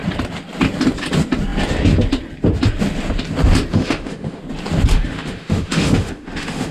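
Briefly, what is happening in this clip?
Rustling and crinkling of kraft-paper-backed fiberglass insulation being worked by hand up through a ceiling opening, with irregular knocks and bumps throughout.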